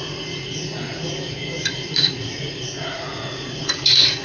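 A metal spoon tapping and clinking against a glass mixing bowl as spoonfuls of flour are tipped in: a couple of short clinks about one and a half seconds in and a quick cluster near the end, over a faint steady high whine.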